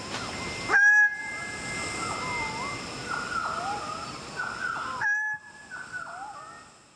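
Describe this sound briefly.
Male greater bird-of-paradise calling repeatedly, each call dipping and rising again in pitch, over a steady forest background.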